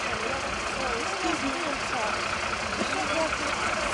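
Steady idling of stopped vehicle engines, with indistinct voices over it.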